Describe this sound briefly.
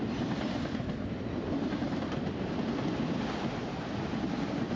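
Freight train cars rolling past at speed.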